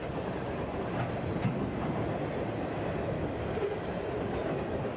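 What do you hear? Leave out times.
Freight train cars rolling past close by: steel wheels clacking over rail joints over a steady rumble.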